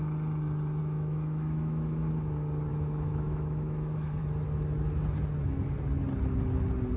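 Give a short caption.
1996 Jeep Cherokee XJ engine revving.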